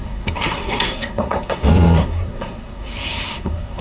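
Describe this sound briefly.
Wood being hand-sanded on sandpaper: bouts of rapid scratchy rubbing strokes.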